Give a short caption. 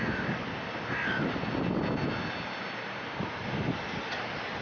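Boeing 737-800's CFM56 jet engines at taxi power as the airliner taxis, a steady rushing hiss with a faint high whine.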